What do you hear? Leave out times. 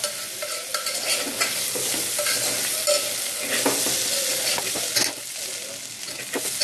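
Dal and rice sizzling as they are roasted in spiced oil in an aluminium pressure cooker, with a steel spoon scraping and clicking against the pot as it is stirred.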